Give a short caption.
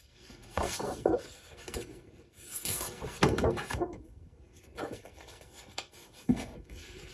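Sheets of 12 by 12 patterned scrapbook paper being slid and flipped over on a desk.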